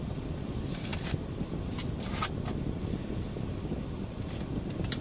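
Steady low rumble of a moving car's road and engine noise, heard inside the cabin, with a few light clicks and rustles.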